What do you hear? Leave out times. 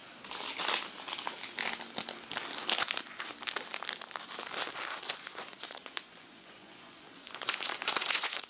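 Clear plastic packaging of yo-yo string crinkling as it is handled, in irregular bursts with short pauses.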